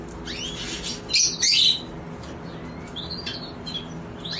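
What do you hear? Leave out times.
Many caged canaries chirping and calling at once, a dense run of short chirps with a few louder, sharper calls from birds close by.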